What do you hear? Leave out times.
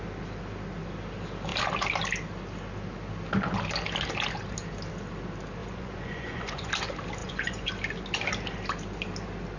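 Water splashing and dripping in a plastic basin as saffron milk cap mushrooms are rubbed clean by hand, in short irregular bursts with pauses between them.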